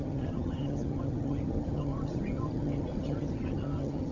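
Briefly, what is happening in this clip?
Steady road and engine rumble inside the cabin of a moving car.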